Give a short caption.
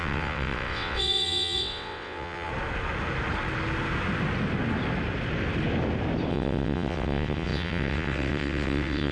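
Wind buffeting the microphone and road rumble from riding an electric scooter at speed.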